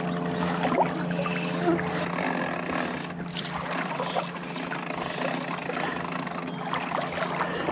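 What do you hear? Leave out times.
A motorboat engine running at a steady, even hum, with water lapping and a few light knocks.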